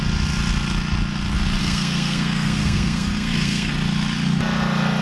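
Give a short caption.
Small gasoline engine running at a steady speed.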